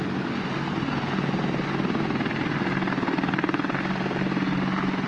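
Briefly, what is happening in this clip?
Robinson R44 helicopter in flight: a loud, steady drone of its piston engine and rotor with a few low hum tones, unchanging throughout.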